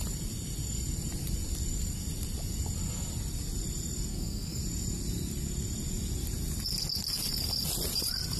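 Insects trilling steadily in a high, thin note over a low outdoor rumble. About six and a half seconds in, a second, louder insect buzz joins, with a few scattered clicks and rustles.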